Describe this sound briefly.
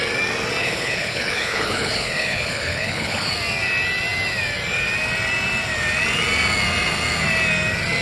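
Electric angle grinder fitted with a foam buffing pad, running continuously, its motor whine wavering up and down in pitch as the pad is pressed against a freshly painted scooter body panel to buff the cured urethane paint.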